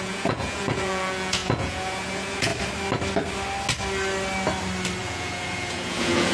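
Butcher's cleaver chopping through goat meat and bone. About a dozen sharp chops come at uneven intervals, two or three in quick succession at times.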